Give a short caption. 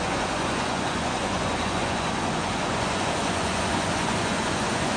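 Computerized embroidery machine stitching: a rapid, even mechanical rattle.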